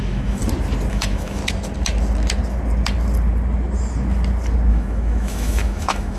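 Sharp plastic clicks and taps as a handheld power tool is turned over in a gloved hand, then a louder clatter near the end as it is set down in a wire cart among other tools, over a steady low rumble.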